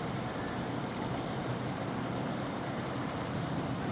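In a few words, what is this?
boat engine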